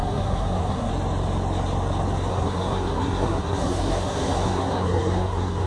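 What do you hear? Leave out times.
Scania 111 truck's diesel engine, fitted with Scania 113 mechanicals, idling steadily.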